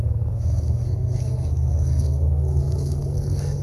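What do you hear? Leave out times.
Paint brush strokes on a stretched canvas: a series of short, scratchy scrapes, over a steady low rumble.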